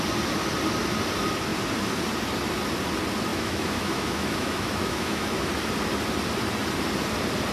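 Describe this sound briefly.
Steady noise of New York City subway cars standing at the platform with their doors open, their air-conditioning and onboard equipment running.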